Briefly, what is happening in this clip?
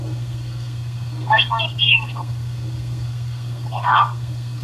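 Brief bits of speech heard over a telephone line, thin and narrow in sound, in short phrases with pauses between them, over a steady low hum.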